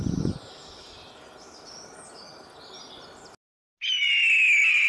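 A short low thump, then faint high chirping of small birds; after a brief break, a loud, long raptor's scream that starts high and slides downward near the end.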